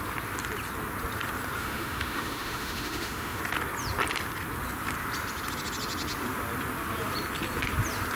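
Small birds chirping: scattered short, high, downward-sweeping calls, the loudest about halfway through and again near the end, with a couple of fast, high trills about a third and two thirds of the way in, over a steady background hiss.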